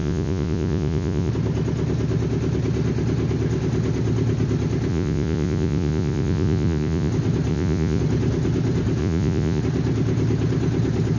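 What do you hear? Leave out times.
Boat engine running steadily with a fast, even chugging.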